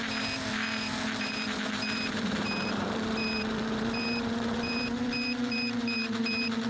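Mini foam tricopter's electric motors and propellers whirring steadily, heard from on board, the pitch shifting slightly, with a brief rush of noise about two and a half seconds in. A short high beep repeats unevenly two to three times a second.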